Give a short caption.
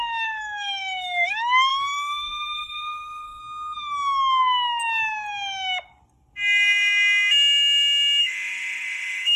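Emergency-vehicle siren wailing: each cycle rises quickly, holds.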